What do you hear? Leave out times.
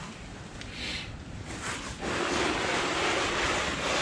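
A couple of sharp metal clinks as the just-loosened hydraulic filter and filter wrench are handled.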